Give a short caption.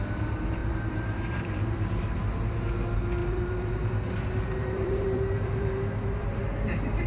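Cabin noise of an ES2G "Lastochka" electric train in motion: a steady low rumble with the traction motors' whine climbing slowly in pitch as the train gathers speed.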